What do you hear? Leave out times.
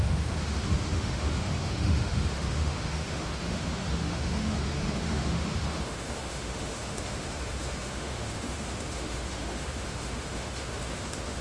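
Steady rain falling.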